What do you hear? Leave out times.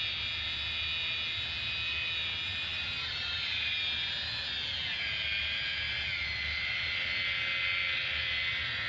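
Electric rotary polisher (DeWalt) spinning an 8-inch Turbobuff foam compound pad while buffing compound on a painted panel: a steady, loud, high motor whine.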